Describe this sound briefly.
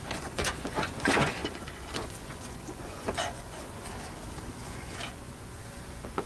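Irregular light clicks, knocks and rustling of a person shifting about and handling parts under a partly dismantled truck dashboard.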